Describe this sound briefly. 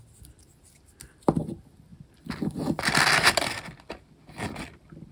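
Hands handling a small plastic toy figure and its paper leaflet.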